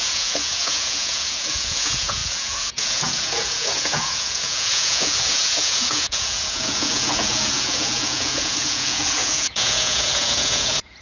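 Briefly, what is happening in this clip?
Chopped onions and tomatoes frying in hot oil, sizzling, with a wooden spoon stirring and scraping in scattered small clicks. The sound changes abruptly several times.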